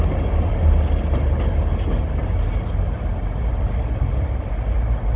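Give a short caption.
Class 158 diesel multiple unit running slowly through the station.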